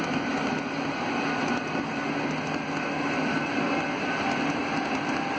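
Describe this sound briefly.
Alsthom NS 74 rubber-tyred metro train heard from inside a car while running: steady rolling noise of the pneumatic tyres with a steady hum.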